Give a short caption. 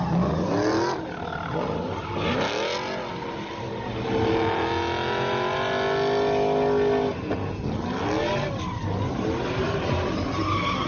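A vehicle doing a burnout: the engine revs hard.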